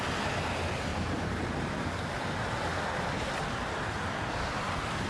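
Wind buffeting the microphone: a steady rushing noise with a low rumble underneath.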